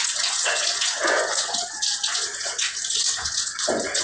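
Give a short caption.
Rinse water trickling and dripping off a split air conditioner's outdoor condenser unit just after the hose spray is shut off. The trickle slowly fades, with scattered drops.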